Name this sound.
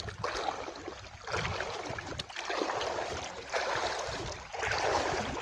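wading water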